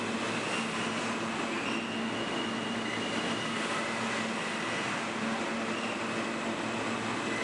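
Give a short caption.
An R160 New York City Subway train pulls into the station and rolls along the platform: a loud, steady rumble of wheels and running gear, with a thin high squeal over it.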